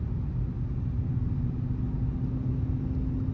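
Audi A5 S Line at road speed, heard inside the cabin: a steady low rumble of engine and tyre noise, joined about half a second in by a steady drone.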